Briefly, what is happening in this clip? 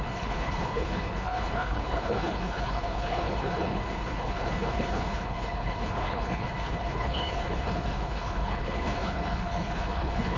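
Narrow-gauge (762 mm) electric train heard from its cab while running along the track: a steady low rumble of wheels and running gear, with a faint steady tone above it and a few sharp clicks.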